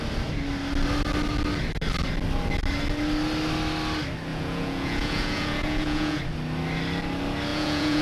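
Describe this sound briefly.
A mud bog truck's engine revs hard under load, pushing through a mud pit. Its pitch climbs and drops in repeated short surges.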